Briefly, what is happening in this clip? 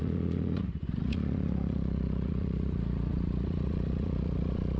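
Benelli TNT 300's 300 cc parallel-twin engine, fitted with an aftermarket SC Project exhaust, is started.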